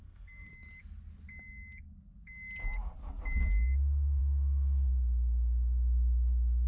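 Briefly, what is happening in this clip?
Honda S2000 being started.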